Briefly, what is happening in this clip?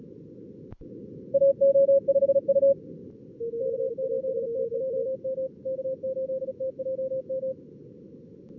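Fast Morse code (CW) at about 38 words per minute, simulated by a contest logger's practice mode: keyed tones at several pitches, sometimes two at once, with short gaps between exchanges, over a steady bed of receiver noise hiss.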